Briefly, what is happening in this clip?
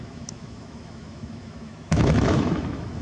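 Aerial fireworks shells bursting overhead.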